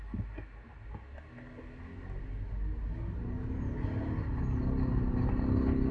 Soundscapes > Urban
Car driving, car say hello in portuguese and close windows.